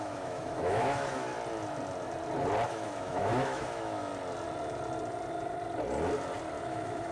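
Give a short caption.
Two-cylinder Hangkai outboard motor running in a test tank.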